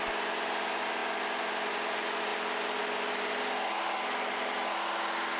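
Single-engine Cessna's engine and propeller running steadily in flight, an even drone heard inside the cabin.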